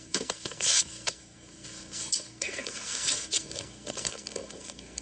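Handling noise of a camera being picked up and carried: scattered sharp clicks and taps with short rustles of clothing, over a faint steady hum.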